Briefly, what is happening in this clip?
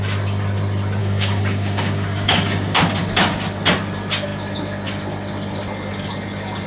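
Water trickling and splashing in a sump-filtered aquarium, over a steady low hum.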